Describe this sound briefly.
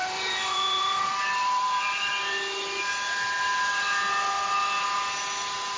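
Ryobi scroll saw running with a steady hum from its motor and reciprocating blade while it cuts through wooden boards fed into it.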